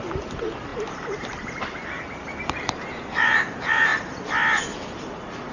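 A crow cawing three times in quick succession, each caw short and harsh, about half a second apart.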